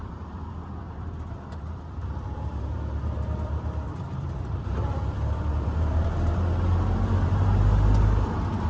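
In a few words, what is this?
combine harvester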